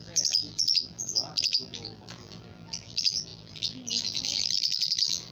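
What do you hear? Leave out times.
Caged lovebird chattering: short bursts of rapid, high twittering notes.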